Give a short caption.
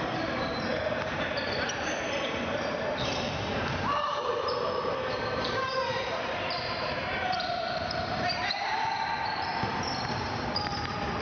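Indoor basketball game on a hardwood gym floor: a basketball dribbled and bounced, sneakers squeaking in many short squeals, and players calling out, all echoing in the large gym.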